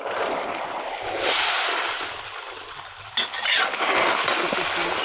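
Chicken, carrots and onions sizzling in a hot kazan as they are stirred and turned with a metal slotted skimmer. A few sharp scrapes and clinks of the skimmer against the pot come in the second half.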